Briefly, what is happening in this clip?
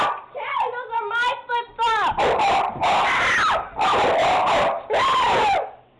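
Dogs barking and yipping in a scuffle, mixed with girls screaming and laughing. It comes in loud bursts.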